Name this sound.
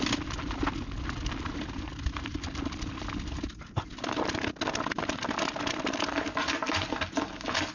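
plastic wrap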